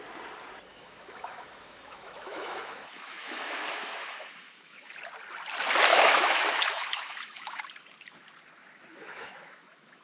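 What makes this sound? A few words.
waves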